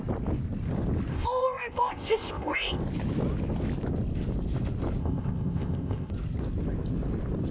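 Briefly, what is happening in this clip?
Wind buffeting the microphone in a steady low rumble. A voice cuts through it with a few short wavering calls.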